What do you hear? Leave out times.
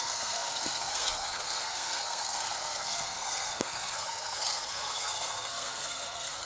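Radio-controlled six-wheel flatbed truck driving, its electric motor and gearbox making a steady mechanical whirring with light, rapid gear clicking.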